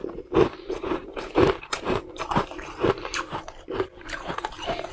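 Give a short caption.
Frosted ice being bitten off and chewed: a near-continuous run of sharp cracks and crunches between the teeth.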